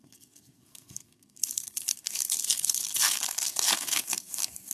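A foil-lined baseball card pack wrapper being torn open and crinkled: a dense crackling that starts about one and a half seconds in and lasts about three seconds, after faint shuffling of cards.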